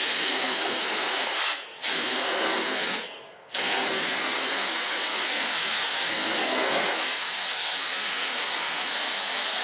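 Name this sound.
spray gun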